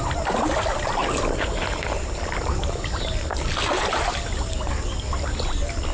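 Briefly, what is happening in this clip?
Pangasius catfish splashing at the water surface of a tank as they feed on floating pellets.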